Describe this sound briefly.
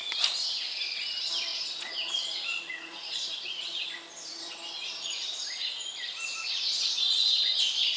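Songbirds singing, with several chirping and trilling phrases overlapping, and a couple of faint knocks later on.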